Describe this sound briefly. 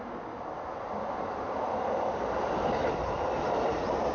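E233-series electric commuter train running in along the platform.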